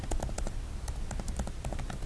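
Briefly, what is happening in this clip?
Typing on a laptop keyboard: irregular quick key clicks, some in fast runs and some singly with short pauses.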